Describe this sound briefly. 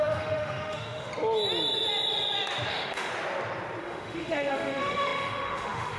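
A handball bouncing on a wooden sports-hall floor during play, with players' and spectators' voices calling out throughout, echoing in the large hall.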